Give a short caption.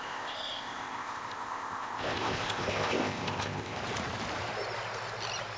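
Outdoor ambience in short cuts.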